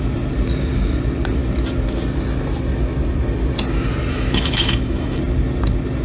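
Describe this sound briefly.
LEGO plastic bricks being handled and clicked together while a small model is built by hand: scattered light clicks.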